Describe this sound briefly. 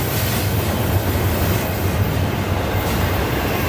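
Double-stack container freight cars rolling past close by: a steady rumble of steel wheels on rail, with sharp clacks as the wheels pass over the rail joints and, at times, a brief wheel squeal.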